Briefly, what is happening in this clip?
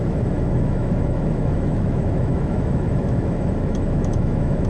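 Steady low rumble and hiss.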